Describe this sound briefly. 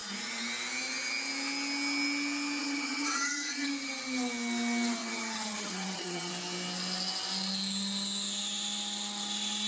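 Small drill press running at speed, its bit drilling a hole through a cured polymer clay bead that is pushed up into it by hand.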